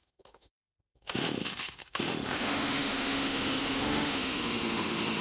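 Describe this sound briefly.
Stihl HS80 hedge trimmer's small two-stroke engine cold-started with no primer, its primer bulb broken.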